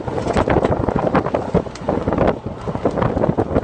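Wind rushing through the open window of a vintage trolley car travelling fast and buffeting the microphone, mixed with dense, irregular rattling and clatter from the moving car.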